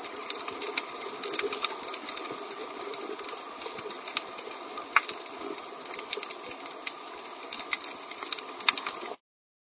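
Underwater reef ambience: a faint steady hiss with many scattered sharp clicks and crackles throughout.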